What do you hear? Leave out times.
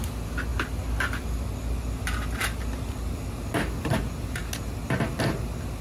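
Nylon sling bag rustling and sharp knocks and clicks as pistol magazines are pulled from its pockets and set down on a tiled tabletop.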